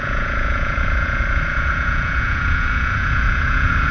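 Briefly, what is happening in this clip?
BMW F650GS motorcycle engine running under way, with heavy wind rumble on the handlebar-mounted microphone.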